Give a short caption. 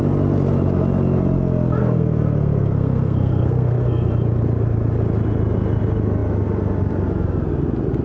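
Motorcycle engine running under way on the road, heard from on board.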